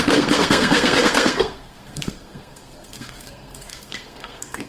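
A capped plastic Sweet Baby Ray's barbecue sauce bottle, holding a little water and leftover sauce, shaken hard, sloshing in a fast even rhythm to rinse the last sauce loose. The shaking stops about one and a half seconds in, leaving only a few faint handling clicks.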